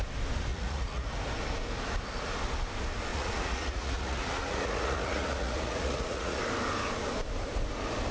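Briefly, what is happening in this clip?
Jet engine roar of a Boeing 787-8's Rolls-Royce Trent 1000 turbofans as the airliner climbs away after takeoff: a steady, deep rumble.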